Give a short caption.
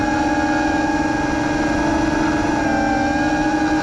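FPV quadcopter's brushless motors and propellers whining, heard from the onboard camera.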